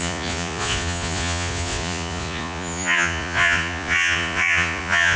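A crow cawing five times in a quick, even series, about two calls a second, starting a little past the middle.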